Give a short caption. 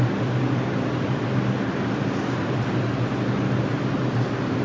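Bombardier R62A subway train approaching through the station, a steady low rumble.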